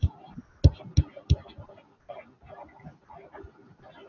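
Stylus pen knocking against a tablet screen during handwriting: five short, dull knocks in the first second and a half, then only faint scratchy sounds.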